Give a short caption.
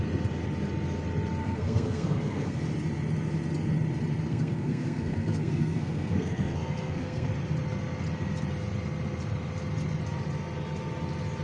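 Claas Arion 620 tractor engine running steadily under work while raking wheat straw into windrows, heard from inside the cab. It is a low, even drone with faint steady whining tones above it.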